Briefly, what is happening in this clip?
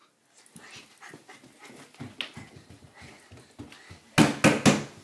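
Two people scrambling up a carpeted staircase on hands and feet.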